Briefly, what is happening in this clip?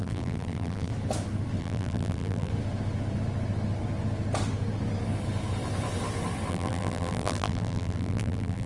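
Engine of a well-service pump truck idling steadily with a constant low hum.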